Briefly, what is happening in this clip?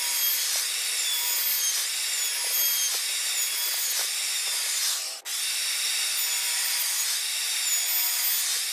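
Compact router with a roundover bit running at full speed and cutting a roundover along a plywood edge.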